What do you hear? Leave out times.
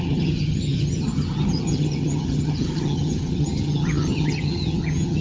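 Many small birds chirping in quick, scattered calls over a steady low rumble.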